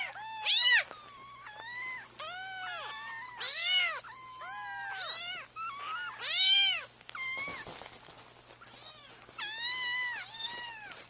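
Kittens meowing over and over with high, thin cries, sometimes two at once. The loudest cries come about every three seconds.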